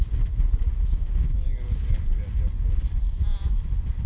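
Wind buffeting the microphone in a loud, rough, uneven low rumble, over the rush of water breaking along the hull of a sailboat heeling under sail.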